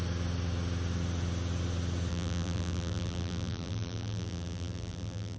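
Piper PA-28-140 Cherokee's four-cylinder Lycoming O-320 engine and propeller running steadily at cruise power, heard from inside the cabin as a loud, even drone. It fades down over the last second or so.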